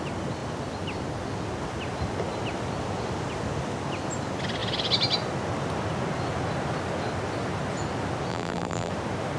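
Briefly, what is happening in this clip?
Outdoor field ambience.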